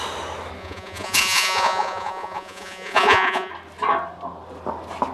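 Steel strongman log being hauled off the floor and cleaned to the chest, with metallic clinks and knocks from the log and strong, effortful breaths. The sharp knocks come in a short run from about three and a half seconds in.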